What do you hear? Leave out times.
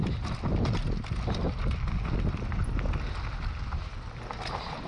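Mountain bike riding fast down a dirt and gravel trail: tyres crunching over grit and twigs, and the bike rattling and knocking irregularly over bumps, over a constant low wind rumble.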